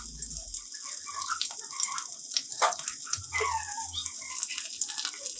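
Batter-coated raw banana slices shallow-frying in oil on a dosa griddle, sizzling with a steady crackle of small pops. A few sharper clicks and scrapes come as a spatula turns the slices over.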